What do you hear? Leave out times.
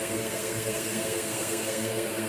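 Hot air rework station blowing with a steady hiss over a low fan hum while a replacement resistor is reflowed onto a MacBook logic board.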